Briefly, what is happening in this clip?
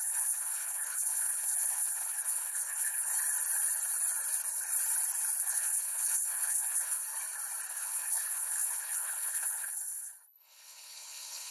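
Steady rain falling.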